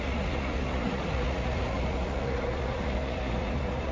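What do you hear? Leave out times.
Steady rumbling wind and road noise of a ride in motion, with a faint tone that drifts slowly up and down in pitch.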